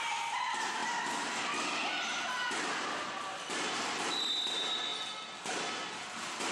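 Volleyball play in a sports hall: irregular thuds of the ball being hit and bouncing on the wooden floor, echoing, with girls' shouts between them and a brief high whistle note about halfway through.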